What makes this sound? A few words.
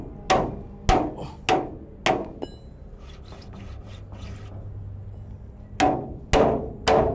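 hammer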